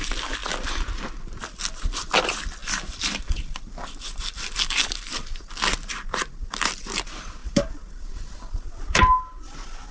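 Irregular crunching and crackling, with one much louder sharp knock about eight and a half seconds in that rings briefly.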